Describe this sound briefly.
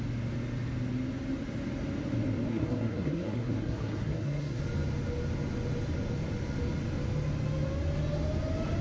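Boeing 777-200's GE90 turbofan engines heard from inside the cabin while taxiing: a steady jet rumble.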